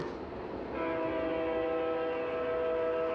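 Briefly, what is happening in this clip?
Lionel O-gauge Amtrak Acela model train rolling past with a rushing wheel-on-rail noise.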